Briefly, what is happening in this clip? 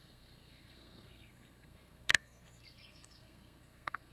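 Wild songbirds chirping and calling in short, scattered phrases. A handful of sharp clicks cut through.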